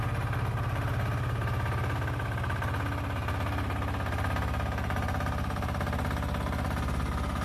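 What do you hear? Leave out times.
Single-cylinder air-cooled WEIMA WM178FE diesel engine of a Motor Sich MB-6DE walk-behind tractor running steadily while the tractor is driven and its gears are checked.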